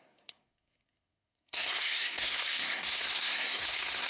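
Suppressed M16 with an 8-inch .300 Blackout upper firing supersonic rounds on full auto. About a second in it fires four short bursts in quick succession, each a fast string of shots at roughly sixteen a second (a cyclic rate near 970 rounds per minute). Echo trails off after the last burst.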